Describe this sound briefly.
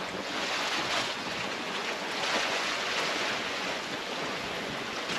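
Sea water washing past a sailboat under sail, with wind buffeting the microphone: a steady wash of noise.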